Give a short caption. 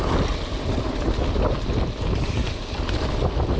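Wind buffeting the camera microphone over the rumble and crunch of a Trek Marlin 7 mountain bike's tyres rolling on a gravel track, with many small rattles and ticks from the stones.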